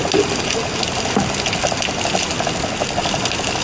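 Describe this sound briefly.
Underwater ambience, heard through a camera mounted on a speargun: a steady hiss and hum with many scattered clicks and crackles.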